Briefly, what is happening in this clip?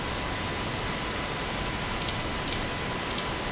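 Computer mouse buttons clicking.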